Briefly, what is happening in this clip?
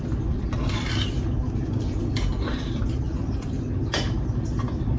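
A metal spoon stirring soup in a metal saucepan, clinking against the side of the pot several times.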